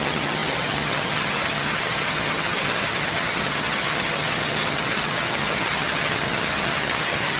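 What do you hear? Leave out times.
Steady rushing of flowing water, an even unbroken wash of sound.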